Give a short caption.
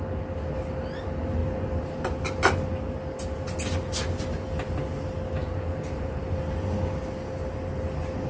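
Kitchen clatter.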